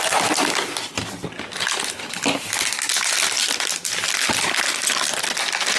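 A foil blind-box bag being crinkled and pulled open by hand to free a small vinyl figure. It makes a dense crackling rustle in two spells, with a short lull about one and a half seconds in.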